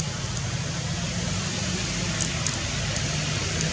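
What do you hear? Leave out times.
Motor vehicle engine running steadily: a low, even rumble under a broad hiss.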